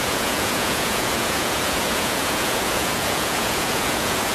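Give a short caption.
Steady, even rushing of falling water, without a break.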